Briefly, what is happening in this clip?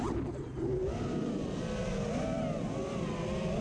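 Onboard audio of a 5-inch FPV quadcopter: four brushless 2450 kV motors spinning three-blade props whine, the pitch rising and falling with the throttle.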